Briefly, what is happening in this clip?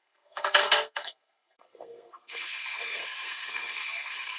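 A few sharp clicks of a centre punch marking a metal strip.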